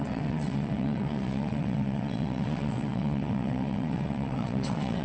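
Steady, loud background noise in a restaurant dining room, heaviest in the low range and unchanging, with no distinct events.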